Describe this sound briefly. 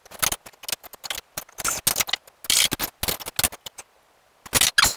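Irregular metallic clicks, clinks and small knocks of engine parts being handled: the gearbox shafts and gears in the open crankcase of a Honda CR250R two-stroke engine being fitted by hand.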